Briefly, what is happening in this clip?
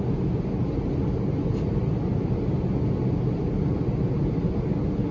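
Steady low rumble of an Airbus A350-900's Rolls-Royce Trent XWB engines and rushing airflow, heard inside the cabin during the climb out, with a few faint clicks.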